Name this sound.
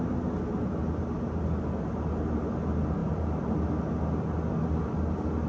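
airplane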